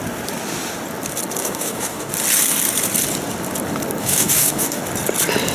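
Dry fallen leaves and twigs rustling and crackling as a shed roe deer antler is picked up from the forest floor, in two short bursts about two and four seconds in, with a sharp crackle near the end.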